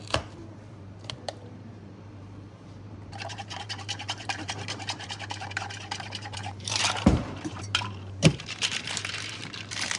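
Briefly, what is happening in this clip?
Handling sounds from bubble tea making at a counter.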